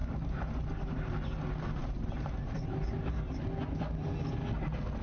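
Liebherr 944C tracked excavator's diesel engine and hydraulics running under digging load, heard from inside the cab, with a pump whine that shifts up and down in pitch. Crushed rock scrapes and clatters against the bucket as it fills.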